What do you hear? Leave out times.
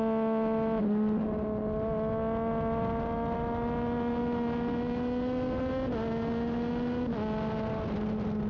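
Sport motorcycle engine at track speed, heard from a tail-mounted onboard camera with wind rush underneath.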